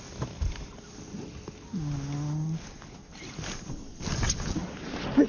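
Wind on the microphone and water noise around a small fishing boat. About one and a half seconds in comes a short low steady hum, and the noise swells louder near the end.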